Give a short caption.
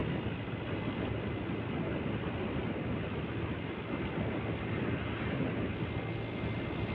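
Motorcycle riding at a steady cruise, with engine hum and rushing wind and road noise as heard from on the bike.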